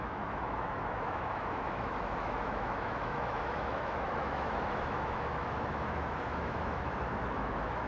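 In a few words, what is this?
road traffic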